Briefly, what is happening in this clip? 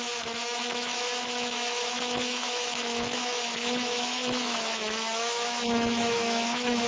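DJI Mavic 2 Zoom quadcopter's motors and propellers whining steadily, picked up by a camera slung right beneath it, with a rushing hiss of airflow.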